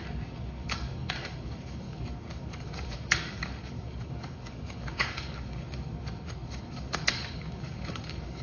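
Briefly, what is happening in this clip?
A deck of tarot cards being shuffled by hand: a soft rustle of cards broken by a few sharp card snaps spread through it, over a low steady hum.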